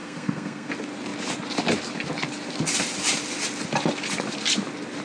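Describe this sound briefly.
Small dogs playing on a carpeted floor: scattered paw patter, rustles and light knocks.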